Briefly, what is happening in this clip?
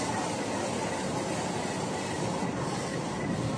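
Flexo printing machine running.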